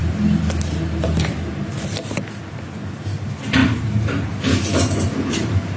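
Scattered light knocks and clicks over a steady low hum.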